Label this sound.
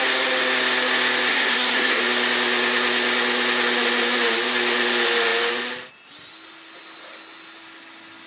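power drill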